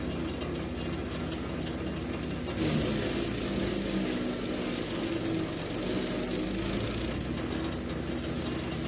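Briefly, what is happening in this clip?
Jansen GTS-1500E wood chipper running at speed, chewing eucalyptus branches in several noisy spells of crackling and shredding over its steady engine note.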